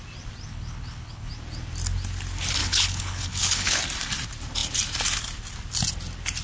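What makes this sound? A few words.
handling rustle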